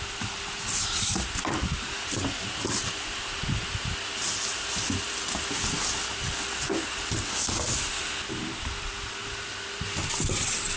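Cardboard box and crinkly plastic packaging being handled: irregular rustling and crackling with a few sharper knocks, the loudest about one and a half seconds in, about seven and a half seconds in, and a longer crinkle near the end.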